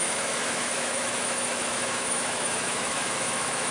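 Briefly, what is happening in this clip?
Kohler 125RZG natural gas generator set running steadily on its GM 8.1-litre V8 engine, a constant engine hum with a thin high whine on top. The set is running up to speed and putting out its rated 480 volts.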